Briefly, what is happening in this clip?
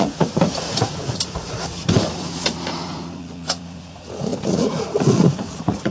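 Footsteps and handling knocks inside a narrowboat's wood-panelled cabin: irregular thuds and clicks over a steady low hum.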